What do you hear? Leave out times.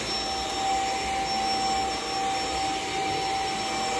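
Stick vacuum running steadily while its powered floor head is pushed back and forth over carpet: an even rush of air with a steady high motor whine.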